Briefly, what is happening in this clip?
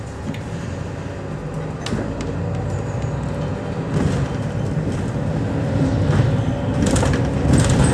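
Inside a Mercedes-Benz Citaro O 530 city bus on the move.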